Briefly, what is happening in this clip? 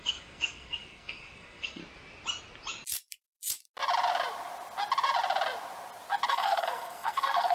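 Wild animal calls.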